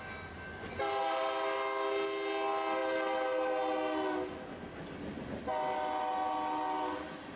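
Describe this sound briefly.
Diesel locomotive air horn sounding a series of long and short blasts for a grade crossing, its pitch falling as the locomotive passes. Under and between the blasts comes the steady rumble and clatter of freight car wheels rolling by on the rails.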